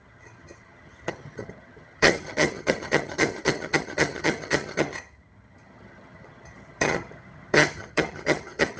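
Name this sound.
file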